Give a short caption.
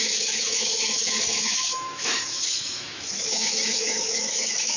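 Double-wire fully automatic chain link fence machine weaving 5 mm wire, running in repeating cycles.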